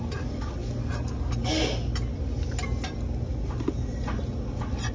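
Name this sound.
utensils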